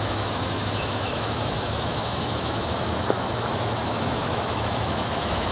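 Outdoor summer ambience: insects chirring in a steady high band over a low rumble, with one faint click about three and a half seconds in.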